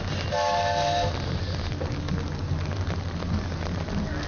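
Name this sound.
train whistle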